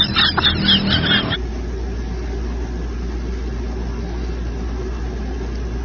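A newborn kitten mewing in quick, high, squeaky cries while being bottle-fed, for just under two seconds; after that only a steady low hum remains.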